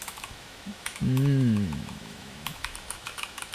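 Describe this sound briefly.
Typing on a computer keyboard: irregular key clicks in short runs.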